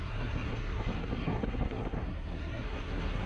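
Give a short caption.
Triumph Tiger 1200's three-cylinder engine running at low town speed, heard from on the bike with road noise.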